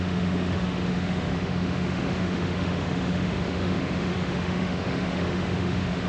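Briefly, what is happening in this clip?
Harbour ferry under way, heard from the stern: a steady low engine drone over the constant rush of the churning propeller wake.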